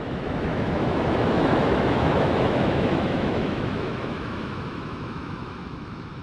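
Ocean surf: a rush of breaking water that swells over the first two seconds, then slowly fades away.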